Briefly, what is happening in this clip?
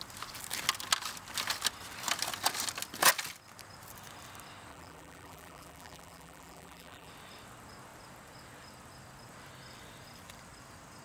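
Handling noise around an aluminium foil pan.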